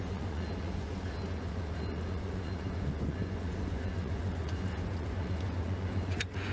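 Diesel locomotive of an Amtrak Downeaster passenger train running with a steady low rumble. Near the end there is a sharp click followed by a brief hiss.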